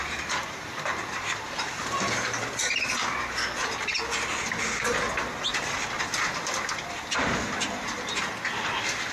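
Caged canaries calling now and then amid light clicks and rattles of cage wire being handled, with one louder knock about three quarters of the way through, as a tipped-over nest is set right.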